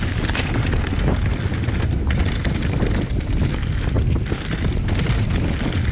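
Wind buffeting the microphone of a rider-mounted camera on a moving mountain bike, over the steady rumble of knobbly tyres rolling on a stony dirt trail. The bike's frame and parts give scattered small rattles and knocks as it runs over stones.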